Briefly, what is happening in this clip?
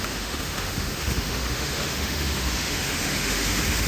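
Steady rain falling.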